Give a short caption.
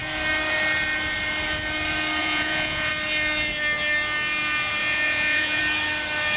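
Shuttle RC model helicopter's small glow-fuel engine running steadily in flight, a constant engine tone with rotor noise. There is wind rumble on the microphone.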